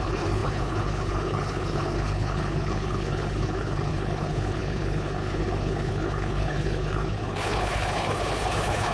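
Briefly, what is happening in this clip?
Heavy skidder's diesel engine running steadily.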